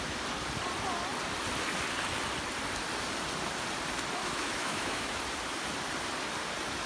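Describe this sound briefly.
Sea surf washing over shallow sand: a steady rush of small breaking waves and foaming water.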